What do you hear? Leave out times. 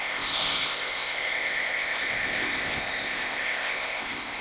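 Dyson hair styler running.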